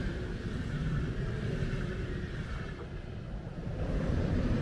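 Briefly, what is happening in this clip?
Deutsche Bahn Intercity train passing at speed.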